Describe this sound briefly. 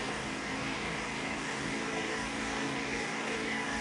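Tractor engine running at a steady, unchanging speed.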